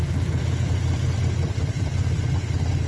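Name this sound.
boat engine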